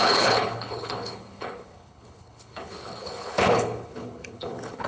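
Black-painted garage door torsion spring sliding along the steel torsion shaft, a metallic scrape that fades over about a second and a half, then a single sharp clank about three and a half seconds in.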